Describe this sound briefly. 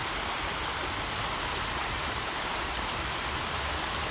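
Tidal floodwater from a spring tide rushing over the riverbank and across grass.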